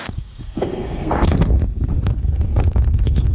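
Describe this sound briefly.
A small waterfall rushing steadily.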